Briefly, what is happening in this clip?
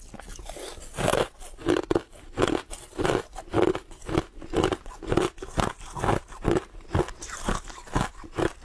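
A person chewing crushed ice close to the microphone.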